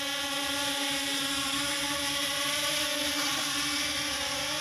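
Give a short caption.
Quadcopter drone's electric motors and propellers buzzing steadily as it hovers, the pitch wavering slightly a few times as the throttle shifts.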